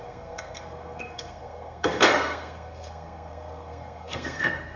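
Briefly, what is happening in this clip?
Angle grinder with a cut-off disc cutting through a prefabricated sheet-steel door-sill repair panel.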